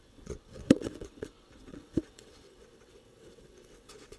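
Handling noise on a handheld camera: several knocks and scratchy rubs against its body over the first two seconds or so, the loudest about a second in, then only a faint steady background.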